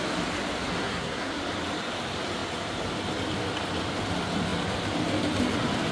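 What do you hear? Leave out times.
Toy electric train running on three-rail track: a steady rumble of wheels and motor.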